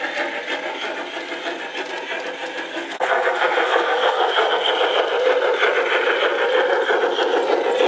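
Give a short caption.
Garden-scale model train running on outdoor track: a steady clatter of wheels over the rails with motor whirr.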